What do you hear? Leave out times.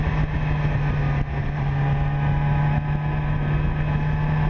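Motorcycle engine running steadily at road speed.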